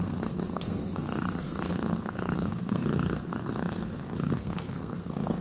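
Domestic cat purring softly, a faint low rumble that swells and fades with each breath.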